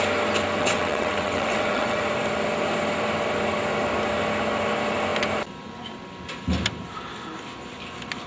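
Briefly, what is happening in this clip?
A loud, steady mechanical drone with a held mid-pitched tone.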